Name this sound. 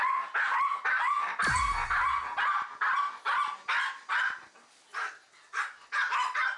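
dog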